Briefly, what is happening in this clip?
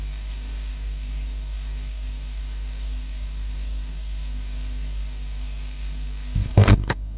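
Steady low electrical mains hum with faint hiss, broken by a few short knocks.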